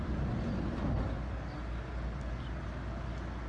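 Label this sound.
vehicle engine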